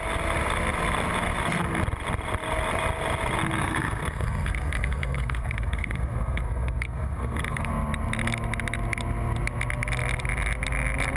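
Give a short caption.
Porsche 996 GT3's naturally aspirated 3.6-litre flat-six engine pulling hard at full throttle on a race track, heard from inside the car, its pitch repeatedly rising under acceleration and dropping at gear changes and braking, over steady tyre and wind noise.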